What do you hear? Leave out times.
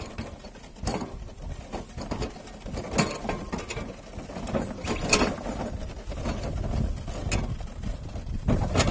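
Wooden bullock cart rolling along a dirt track: its spoked wooden wheels and wooden frame creak and knock irregularly.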